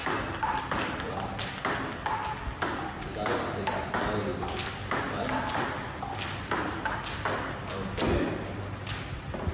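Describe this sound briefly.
Table tennis multiball drill.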